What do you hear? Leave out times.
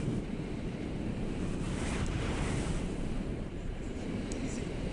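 Airflow buffeting a camera microphone in paraglider flight: a loud, steady low rush of wind with short gusts.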